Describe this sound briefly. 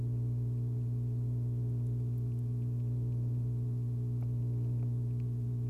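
A steady low hum with a stack of overtones, unchanging in pitch and level.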